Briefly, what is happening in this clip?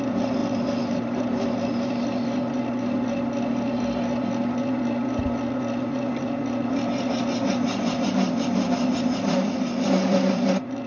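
Wood lathe running with a steady hum while a turning tool scrapes and cuts into a spinning redbud branch blank, a rough rasping hiss of shavings being taken off.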